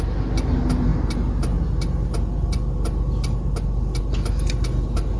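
Car turn-signal (indicator) ticking steadily inside the cabin, about two to three clicks a second, over a low steady vehicle hum.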